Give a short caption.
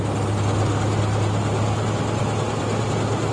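Combine harvester cutting wheat: a steady low engine drone under a dense mechanical rush from the cutting and threshing gear.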